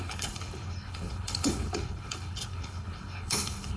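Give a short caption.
Metal clicks and clinks of a caliper spreader tool and brake pads being worked out of a Brembo six-piston brake caliper after its pistons have been pressed back.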